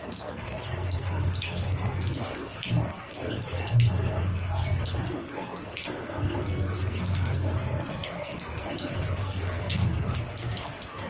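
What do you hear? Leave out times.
Knife cutting up a grilled spent hen on a board, making scattered sharp taps and clicks throughout.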